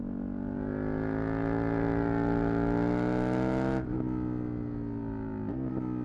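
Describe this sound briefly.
KTM 1290 Super Duke R's V-twin engine under way. The pitch climbs in repeated pulls under throttle and drops back between them at the shifts.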